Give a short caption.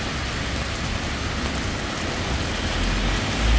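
Heavy rain pouring onto a flooded street, a steady hiss of drops splashing into standing water.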